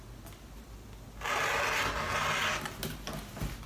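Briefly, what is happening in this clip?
Rotary cutter rolling along the edge of an acrylic wave ruler, slicing through the quilt's layers of top, batting and backing on a cutting mat.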